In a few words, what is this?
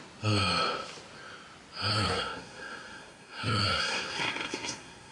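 human groan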